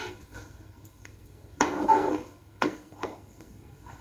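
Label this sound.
spatula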